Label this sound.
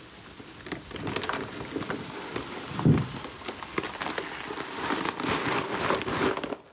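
plastic bag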